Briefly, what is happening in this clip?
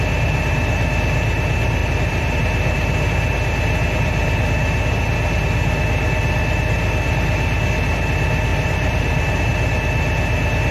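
Fire truck engine driving a Hale fire pump at about 150 psi, running loud and steady with a deep drone and a thin high whine, during a check of the pump packing's drip rate.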